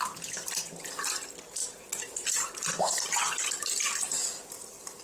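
Water splashing and dripping in a metal pot as hands turn a frozen whole chicken in hot water to thaw it, and lift it partly out. The splashes and drips come irregularly.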